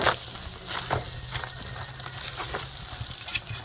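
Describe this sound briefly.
Long metal tongs poking and raking a tray of glowing charcoal with foil-wrapped fish buried in the coals: scattered clicks and scrapes of metal on coals and foil, with faint crackling.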